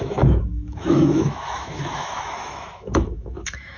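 Watercolour brush and palette being handled: a knock about half a second in, a couple of seconds of soft scrubbing or rustling, then two sharp clicks near the end.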